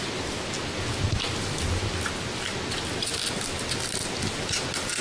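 Cavalier King Charles spaniel chewing raw cauliflower: faint crunches, bunched together from about two and a half to four and a half seconds in.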